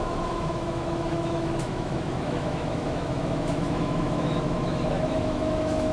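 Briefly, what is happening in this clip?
Mercedes-Benz O530 Citaro city bus on the move, heard from on board: a steady diesel engine and drivetrain rumble with whining tones from the ZF Ecomat automatic gearbox.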